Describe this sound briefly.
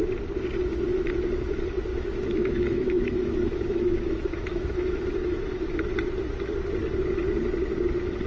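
Muffled underwater noise picked up through an action camera's waterproof housing.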